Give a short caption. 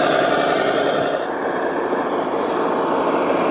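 Electric motor and gearbox of a 1:12 scale 6x6 RC truck (King Kong RC CA30 chassis) whining steadily as it crawls over dirt, the level dipping briefly a couple of times.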